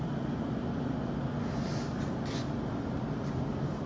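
Steady background room noise with a faint low hum, and a few faint light ticks about halfway through.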